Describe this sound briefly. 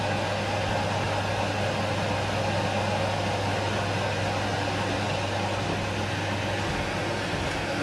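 Numatic Henry vacuum cleaner running steadily, a constant motor hum and rushing air hiss.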